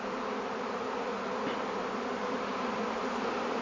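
Steady, dense buzzing of a very large honeybee swarm in flight overhead, the wingbeats of thousands of bees blending into one unbroken drone.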